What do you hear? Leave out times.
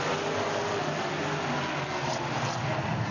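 Super late model stock cars racing around an oval, their V8 engines running hard in a steady din. The engine pitch rises and falls in slow sweeps as the cars accelerate down the straights and lift for the turns.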